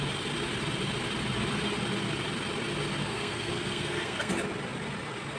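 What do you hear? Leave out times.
Steady low mechanical hum.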